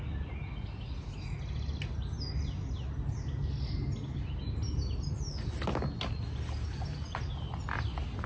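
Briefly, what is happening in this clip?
Birds chirping outdoors over a steady low rumble of background noise.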